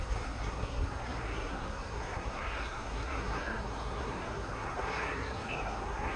river bed, Drava - almost dark, birds above the river, swans, crows, ducks